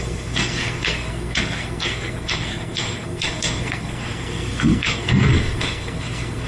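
Small foam paint roller on its wire frame, worked in a ridged plastic tray of tanning dye and rolled over bare skin, giving light clicks about twice a second and a louder rustle and knock about five seconds in.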